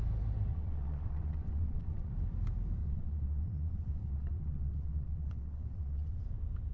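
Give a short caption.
Road noise inside a moving car's cabin: a steady low rumble of engine and tyres, with a few louder swells along the way.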